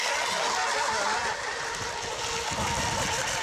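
Radio-controlled model racing hydroplanes running flat out, their small engines giving a steady high-pitched whine.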